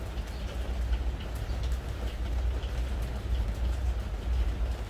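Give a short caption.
Spring rain falling on a pressure-treated wooden deck: a steady patter full of sharp individual drop ticks, over a constant low rumble.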